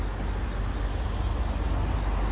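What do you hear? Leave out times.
Steady outdoor evening ambience: a low rumble and an even hiss.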